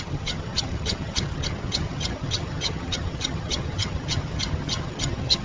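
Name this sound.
clock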